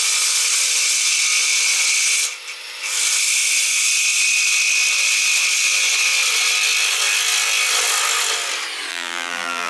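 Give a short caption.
A gouge cuts the inside of a spinning yellow birch bowl on a wood lathe, making a steady hissing scrape. The scrape breaks off briefly a few times as the tool is lifted.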